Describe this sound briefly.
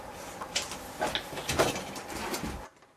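Small clicks and handling clatter of hand-wiring work: a wire stripper closing on a twisted cloth lamp cord and a small plastic inline switch being handled.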